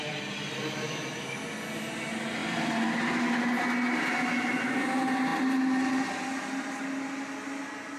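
NS ICMm (Koploper) electric train pulling out of a station platform. Its traction motors whine, rising slightly in pitch as it picks up speed, and the sound is loudest as the carriages pass close by about three and a half to five and a half seconds in. It then fades as the train draws away.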